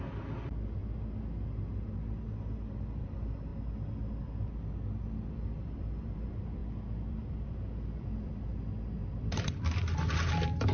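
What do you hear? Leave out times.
Kitchen sounds: a steady rushing noise.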